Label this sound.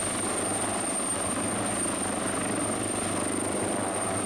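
helicopter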